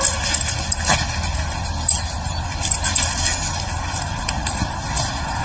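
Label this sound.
animals scuffling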